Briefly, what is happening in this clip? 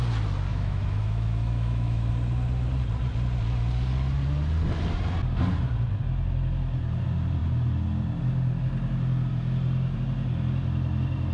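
Honda CB650R's inline-four engine running under way, its note dipping and rising several times as the throttle opens and closes.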